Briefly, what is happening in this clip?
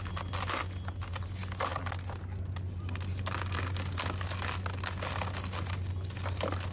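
A dry, dusty, gritty slab crushed and crumbled by hand in a plastic tub: irregular gritty crunches, with a few sharper cracks as pieces break off. A steady low hum runs underneath.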